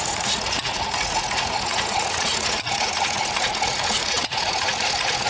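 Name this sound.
hit-and-miss engine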